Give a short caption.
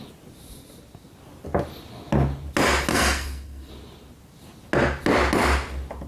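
Bench chisel struck with a mallet, chopping waste out from between hand-cut dovetails in walnut.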